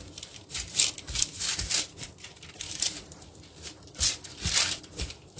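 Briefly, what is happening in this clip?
Hands pressing and stretching oiled focaccia dough across a parchment-lined baking sheet: irregular soft rustles and scrapes of hands sliding over dough and paper, a few louder than the rest.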